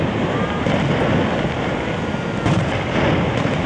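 Aerial fireworks bursting, with booms and crackle over a steady rushing noise, and a couple of sharper bangs near the end.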